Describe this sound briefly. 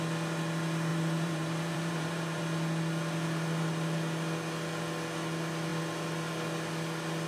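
CNC router spindle running steadily as its thin bit mills a carbon fiber sheet: a constant hum with a few steady tones over an even hiss.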